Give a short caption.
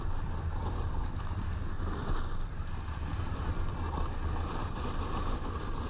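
Wind buffeting an action camera's microphone as a steady low rumble, with the uneven hiss and scrape of a snowboard sliding over packed, chopped-up snow during a run down the slope.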